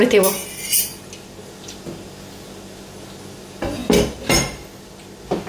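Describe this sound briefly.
Knife and fork clinking and knocking against a wooden cutting board while cutting steak.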